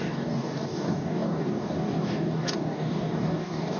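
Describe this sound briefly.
Airliner cabin noise during the landing rollout: steady engine and airflow noise with several drifting engine tones as the aircraft slows on the runway.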